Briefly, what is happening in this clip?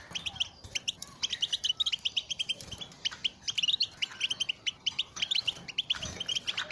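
European goldfinch calling: a fast, continuous chatter of short, high twittering notes. These are the goldfinch's contact calls, used to call to other goldfinches and to prompt a caged male to sing.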